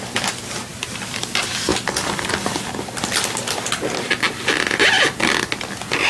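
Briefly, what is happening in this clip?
Close handling noise: cloth rustling and short scratchy scrapes as dolls are moved about on fabric near the microphone.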